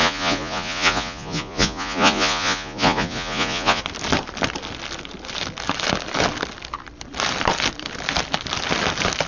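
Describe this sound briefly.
Plastic bubble wrap crinkling and crackling in irregular bursts as it is handled and pulled off an autographed football in its display case.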